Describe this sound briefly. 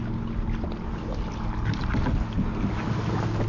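Water lapping against a fishing kayak's hull over a steady low hum.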